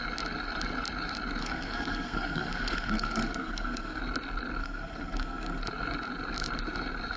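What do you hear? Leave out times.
Mountain bike riding fast down a dirt forest trail, heard from a camera mounted on the rider or bike: tyres rolling over dirt and roots under a steady rushing noise.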